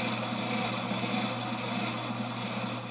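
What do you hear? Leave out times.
Microwave oven running with a steady electrical hum.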